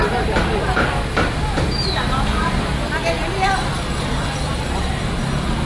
Very noisy traditional market, traffic sound, vendors peddling, Binaural recordings, Sony PCM D100+ Soundman OKM II